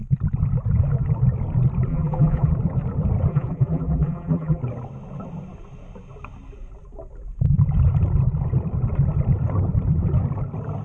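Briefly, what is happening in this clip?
Scuba diver breathing through a regulator underwater.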